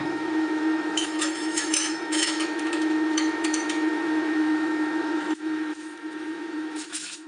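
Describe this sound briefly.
Electric welding on steel parts clamped in a bench vise: a steady crackling buzz for most of the first two-thirds.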